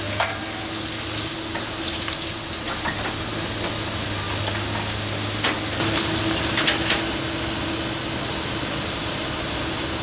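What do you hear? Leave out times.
Komatsu PC290 NLC excavator's diesel engine running steadily under the constant hiss of a dust-suppression water spray. Scattered cracks and knocks come from masonry as the demolition grapple crushes the roof and rubble falls.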